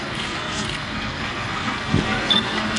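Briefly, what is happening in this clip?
Electric locomotive hauling a freight train of open wagons, approaching and passing, growing steadily louder: a steady hum from the locomotive and the rumble of wheels on the rails.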